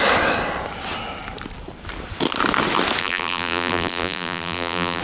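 Ice chips and slush crunching and scraping as hands sweep them across the ice beside a fishing hole, with a dense run of sharp crunches starting about two seconds in.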